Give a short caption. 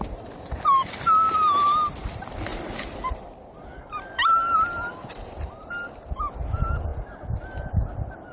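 Elkhound puppies whining in short, high squeaks, one after another.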